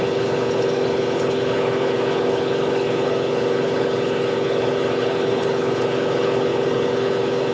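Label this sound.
hammer and anvil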